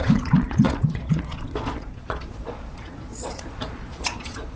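Liquor glugging out of a green glass soju bottle into a small glass, about four quick rising gulps a second for the first second and a half. Then faint chewing and small clicks of chopsticks and dishes.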